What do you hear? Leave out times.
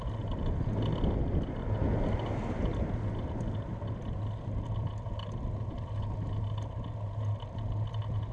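Wind buffeting the microphone of a camera on a moving bicycle: a loud, steady rumble with a constant low hum, and road noise from the riding.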